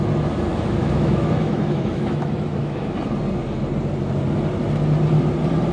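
DAF XF lorry's diesel engine running steadily as the truck drives along, heard from inside the cab along with road noise.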